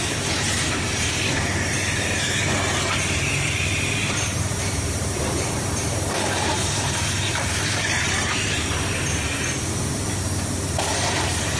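Rubber injection molding press running with a steady low hum, while compressed air from an air hose hisses on and off over the open mold. A few sharp metallic knocks stand out, the loudest about six seconds in and another near twelve.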